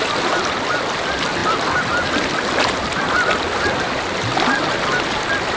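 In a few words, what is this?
birds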